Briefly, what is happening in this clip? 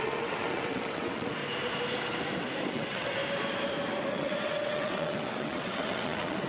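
Seibu 6000 series electric train passing close at speed, wheels clattering over the rail joints and its motor whine rising in pitch as it accelerates.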